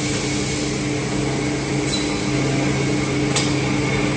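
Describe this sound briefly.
PRO-45A straight and 45° tilting edge banding machine running, a steady machine hum with an occasional faint click.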